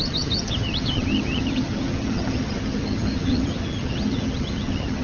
Mansbrook Wood, Woods Corner, East Sussex - Willow Warblers
Willow Warblers recorded at Mansbrook Wood near Wood's Corner, East Sussex. Tascam DR-05